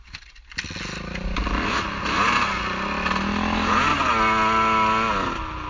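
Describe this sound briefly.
Off-road vehicle engine running and revving up and down under way, its pitch rising and falling repeatedly, over a heavy low rumble.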